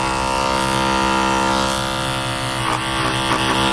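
Electric hair clippers running with a steady buzz, their blade cutting through thick, long hair.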